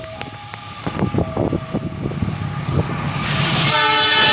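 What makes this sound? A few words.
train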